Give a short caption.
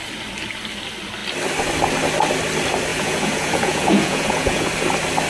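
A pot of idli kulambu (thick curry gravy) bubbling on the stove, with many small pops.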